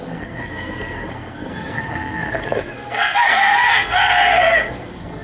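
A rooster crowing once, a single crow of about a second and a half that starts about two and a half seconds in, with a short break near its middle.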